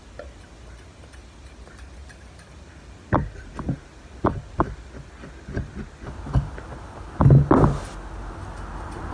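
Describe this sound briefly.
Scattered short clicks and knocks of grooming scissors and comb being handled and a plastic model dog head being moved about on a grooming table.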